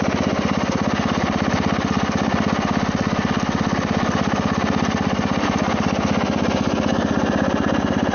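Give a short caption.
Small petrol engine of a narrow wooden fishing boat running steadily close by, with a fast, even firing beat.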